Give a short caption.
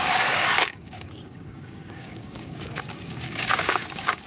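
Hands crushing and crumbling sand-and-cement chunks in a bucket of water: a gritty crunching and crackling as the pieces break up and the grit falls into the water.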